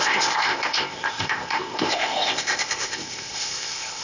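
Goat kids bleating, with a run of sharp clicks and knocks in the first two seconds that grows quieter after that.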